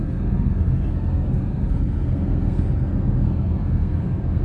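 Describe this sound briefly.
A car driving on a wet, slushy road: a steady low rumble of engine and tyre noise, heard from inside the car.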